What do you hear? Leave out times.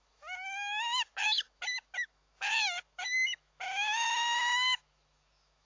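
Bald eagle calling.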